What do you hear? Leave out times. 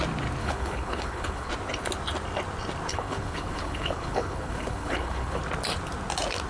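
Close-miked chewing of crispy lechon belly roll: the roast pork skin crackles and crunches with each bite.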